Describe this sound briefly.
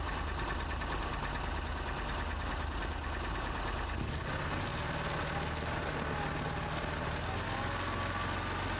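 Argo amphibious ATV engine running steadily as the vehicle drives over shore ice.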